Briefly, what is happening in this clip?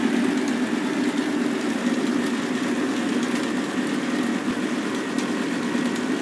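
K'nex robot arm running its programmed movement: its electric motor and plastic gear train start up suddenly and keep up a steady whirring drone.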